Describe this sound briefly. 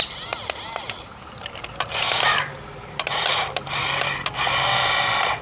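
Small electric gear motors of a toy remote-control tracked excavator, whirring in short bursts that start and stop as the arm and bucket are worked. There are sharp clicks between the bursts.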